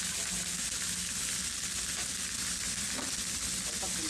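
Steak strips and masa picadas sizzling on a flat-top griddle, with small spatter pops over a steady low hum. A single sharp click comes about three seconds in.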